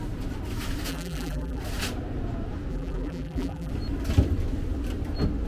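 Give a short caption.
Steady low machinery rumble inside a ferry.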